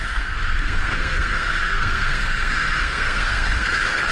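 Water rushing and a rider sliding down an enclosed water-slide tube, a steady rushing noise with low rumbling, heard through a GoPro's closed waterproof housing.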